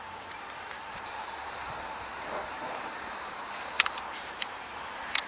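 Steady outdoor background noise with a few short, sharp clicks or knocks in the second half: a pair about three and a half seconds in, one a little later, and two more near the end.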